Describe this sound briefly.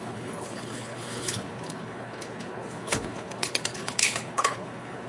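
Scattered rustles and clicks of stripped electrical cable being handled and pulled through a plastic outlet box, the conductors rubbing and tapping against each other and the box, over a steady low hum.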